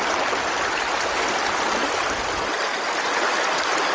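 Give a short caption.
Steady rushing of river rapids, an even wash of running water.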